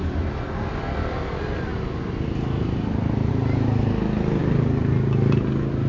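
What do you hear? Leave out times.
A motorcycle engine running, its pitch rising and falling, with a few sharp metallic clicks from work on the bike.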